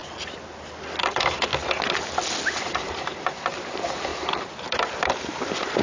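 Sharp clicks and crunches at irregular times: a quick cluster of several about a second in, a scatter of fainter ones, and two louder ones close together near five seconds in.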